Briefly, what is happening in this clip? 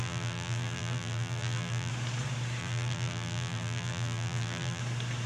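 Baum 714 vacuum-feed paper folder running: a steady low hum from its motor and air pump under a continuous rushing clatter of rollers and sheets feeding through the folds.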